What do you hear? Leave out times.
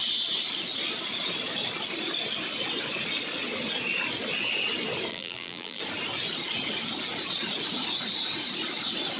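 Insects chirring in steady high drones.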